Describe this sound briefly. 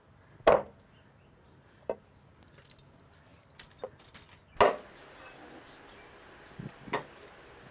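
Heavy cleaver chopping through a pig's trotter, skin and bone, on a thick round wooden chopping block.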